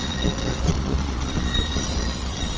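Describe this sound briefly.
Amtrak Midwest passenger train rolling past, led by a Siemens Charger SC-44 diesel-electric locomotive. A low engine rumble comes first.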